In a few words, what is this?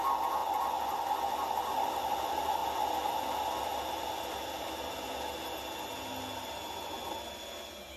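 lathe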